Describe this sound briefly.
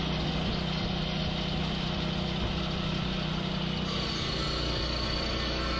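Gasoline engine of a Lucas portable swing-blade sawmill running steadily with its circular blade spinning.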